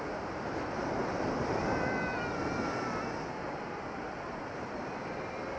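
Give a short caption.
Storm surf on a pebble beach: a steady rush of breaking waves.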